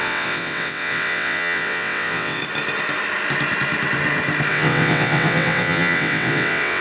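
Electric hand mixer running steadily, its motor whirring as the wire beaters whip in a glass bowl. There is a rattle of quick clicks about two seconds in and again from about four and a half seconds in.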